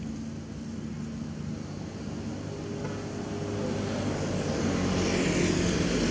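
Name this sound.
engine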